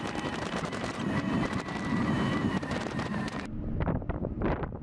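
Vehicle driving along a road, heard from inside the cabin: a loud rush of wind and road noise with a steady high whine. About three and a half seconds in, the rush cuts off abruptly, leaving a lower engine hum with scattered knocks.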